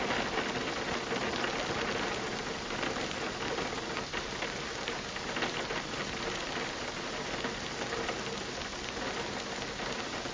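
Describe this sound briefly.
Steady, even rain falling, with no breaks or single loud events.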